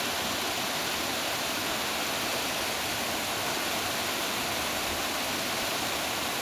Sound effects > Natural elements and explosions
From a big stream in Hvalvik, Faroe Islands. Almost a water fall. Recorded with Samsung phone.
creek, running, stream, water